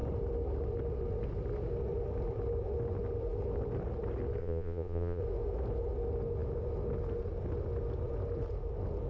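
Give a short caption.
Wind rushing over an action camera's microphone on a moving road bike: a steady, loud rumble with a constant hum running through it.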